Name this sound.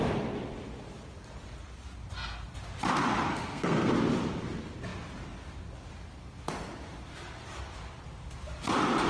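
tennis racket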